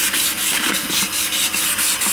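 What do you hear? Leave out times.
Sandpaper rubbed by hand over a painted steel wheel rim, scuffing the old paint to prepare it for repainting.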